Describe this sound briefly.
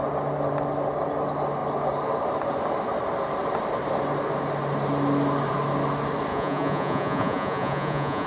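Diesel engines of a Class 150 Sprinter diesel multiple unit running as the train moves slowly along the platform.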